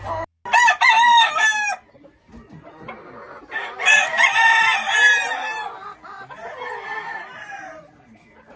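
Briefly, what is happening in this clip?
Gamefowl roosters crowing one after another.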